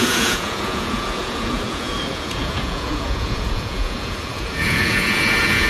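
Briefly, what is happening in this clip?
Diesel engines of heavy dump trucks running as they drive over sand.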